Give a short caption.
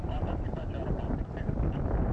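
Boeing 787's Rolls-Royce Trent 1000 turbofans on final approach, a whine that slowly falls in pitch as the airliner draws nearer, over a steady low rumble of wind on the microphone.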